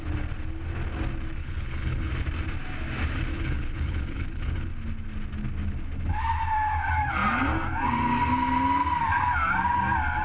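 Toyota Supra drift car running hard through a drift run, its engine note under loud tyre and road noise. About halfway in, a high, wavering tyre squeal sets in and carries on as the car slides.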